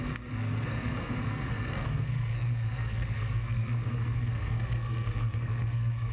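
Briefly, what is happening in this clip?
Dune buggy's 1835 cc air-cooled VW flat-four engine running steadily under load at cruising speed, loud and close.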